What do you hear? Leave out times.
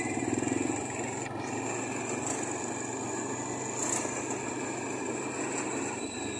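Street traffic heard from a moving vehicle: motorcycles and motorcycle-sidecar tricycles running past, with a steady engine hum and road noise.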